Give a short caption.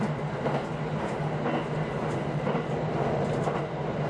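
JR East 701-series electric train running at steady speed, heard from inside its rear cab: wheels rumbling on the rails with scattered clicks over the track and a constant low hum.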